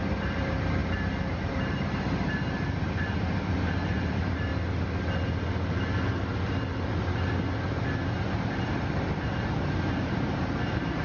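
Amtrak passenger train led by a P42DC diesel locomotive rolling slowly past close by. The cars' wheels rumble steadily on the rails under the steady drone of the locomotive moving away.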